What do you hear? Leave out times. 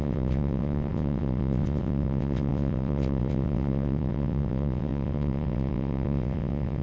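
Jet airliner engines at takeoff power heard from inside the cabin beside the wing: a loud, steady, deep rushing noise with a faint steady tone.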